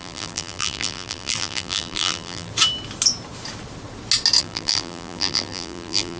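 Small metallic clicks and clinks of a cheap butane gas torch's brass burner tube and valve head being handled and fitted together, irregular, with the sharpest click about four seconds in.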